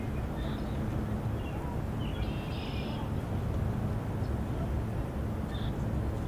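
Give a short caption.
Outdoor park ambience.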